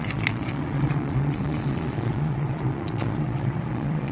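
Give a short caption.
Scattered small wet clicks and smacks from a dog licking and mouthing a raw whole halibut, over a steady low mechanical hum.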